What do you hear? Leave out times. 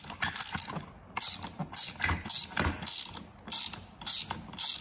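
Ratchet wrench with a 10 mm socket and extension clicking in short runs as it unscrews the nuts from the back of a Ford grille emblem.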